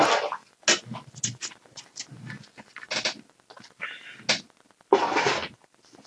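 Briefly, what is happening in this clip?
Trading cards being handled on a tabletop: irregular short rustles, slides and soft taps as stacks of cards are picked up and moved.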